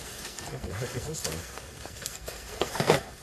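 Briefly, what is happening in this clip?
Handling and rummaging through stored belongings: black plastic bags rustling and crinkling, with irregular knocks and clunks as objects are moved, a few of them sharper.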